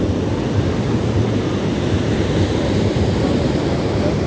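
Surf washing on a beach, with wind buffeting the microphone: a steady low rumble.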